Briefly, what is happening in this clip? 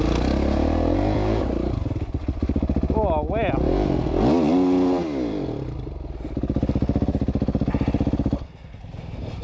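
A 2016 Kawasaki KX450F's single-cylinder four-stroke engine running under load on a rough trail.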